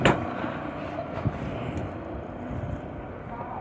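TVS Flame single-cylinder motorcycle engine idling steadily at a low level, with one sharp click about a quarter of a second in.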